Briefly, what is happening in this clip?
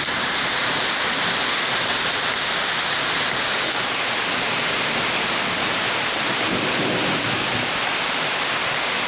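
Heavy rain pouring steadily in a thunderstorm, with scattered sharp ticks of drops striking nearby surfaces.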